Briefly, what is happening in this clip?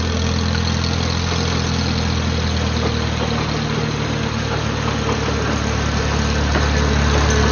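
Diesel engine of a small 15-inch gauge permanent-way locomotive running steadily as it hauls a van along the track.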